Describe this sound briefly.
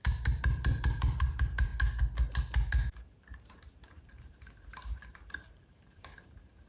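Wire whisk beating a thick walnut sauce in a glass bowl, its wires clicking and knocking rapidly against the glass.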